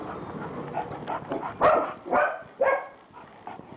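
A dog barks three times in quick succession, about half a second apart, in the middle of the stretch, after a lower, rough steady noise.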